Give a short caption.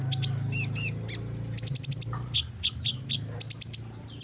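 Sunbird (the konin or 'kolibri ninja' of Indonesian songbird keepers) singing.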